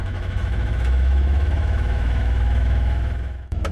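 A sailboat's auxiliary engine running at low speed as the boat motors along, a steady low rumble that grows louder about a second in. It drops out briefly near the end.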